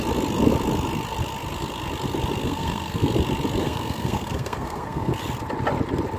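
Wind rushing over the microphone and tyre noise from a bicycle being ridden along a road, with a faint steady whine.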